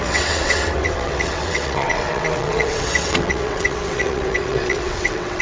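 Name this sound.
turn signal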